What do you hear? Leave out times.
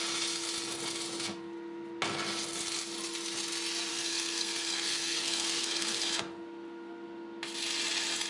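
Manual electrode (stick) arc welding on a broken tractor crankshaft: the arc crackles and hisses in four runs.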